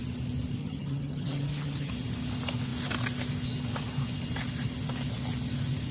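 Field crickets chirping steadily in a high, continuous chorus, over a steady low hum and a few faint knocks as coconut-shell shelters are shifted by hand.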